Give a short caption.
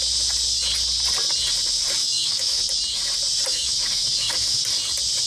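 A loud chorus of insects singing in a steady, rhythmically pulsing drone, with scattered short clicks from a ratchet and socket tightening a hose clamp on a fuel hose.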